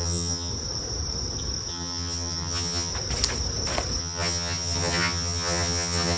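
Steady, faint, high-pitched trilling of crickets in a night chorus. From about two and a half seconds in, scattered light clicks and knocks sound over it.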